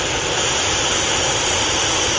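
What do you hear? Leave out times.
Many silver lance lights burning together on a lancework frame, giving a steady fizzing hiss.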